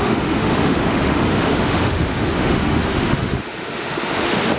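Wind buffeting the microphone over the rush of heavy surf churning in a rocky chasm below. The low wind rumble drops away sharply about three and a half seconds in, leaving the surf's rush.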